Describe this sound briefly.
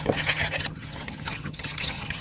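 Paper dollar bills being slid into a clear plastic cash pouch, the plastic crinkling and the bills rustling.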